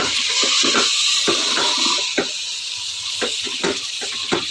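Soaked rice and lentils sizzling in hot oil and masala in a pressure cooker while being stirred with a ladle, with repeated scrapes and knocks of the ladle against the pan. The sizzle eases a little about halfway through.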